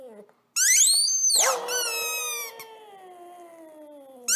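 A squeaky toy squeaks about a second in, and a Shih Tzu answers with one long howl that slowly falls in pitch; the toy squeaks again near the end.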